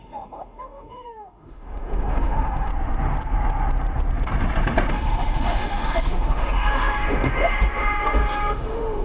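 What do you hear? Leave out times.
Dashcam audio of road traffic.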